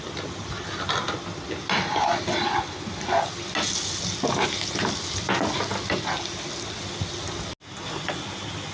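Chopped onion, capsicum and garlic with spices frying in oil in a nonstick pan, a light steady sizzle, while a spatula stirs them, scraping and knocking against the pan several times in the middle.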